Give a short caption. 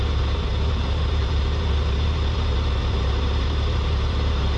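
Semi truck's diesel engine idling: a steady low drone, heard from inside the cab.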